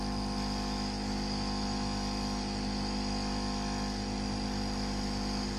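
Steady hum of a small electric fan motor, several even tones over a faint hiss, unchanged throughout.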